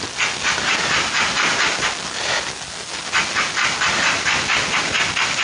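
Lemon being grated on a small metal grater: quick rasping strokes, about five a second, with a short break a little before halfway.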